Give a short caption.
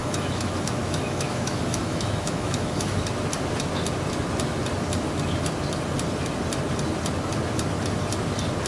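Turbo convection oven running, its fan and heater giving a steady hum and whir, with fast, evenly spaced ticking over it.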